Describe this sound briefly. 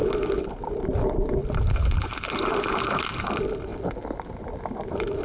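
Muffled underwater water sounds heard through an action camera's waterproof housing.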